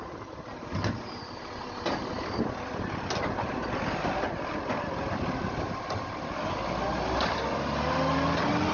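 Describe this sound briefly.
Side-loader garbage truck's diesel engine running as it pulls up.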